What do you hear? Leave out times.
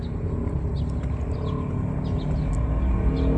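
Outdoor traffic noise: a vehicle passing on the adjacent street.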